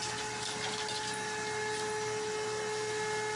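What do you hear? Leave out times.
Vacuum cleaner running steadily with a whine, its hose nozzle sucking air on a wooden floor while a dog goes after it, with scattered sharp clicks and knocks.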